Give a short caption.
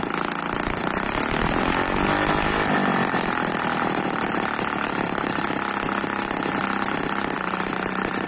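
Eachine ET5S twin-cylinder model gasoline engine running steadily with rapid firing, while its carburetor needle is being adjusted.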